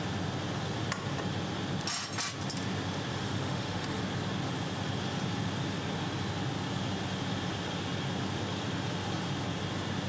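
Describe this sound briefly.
Steady, loud noise of a glassblowing workshop's gas-fired furnaces and their blowers running, with a few light clicks.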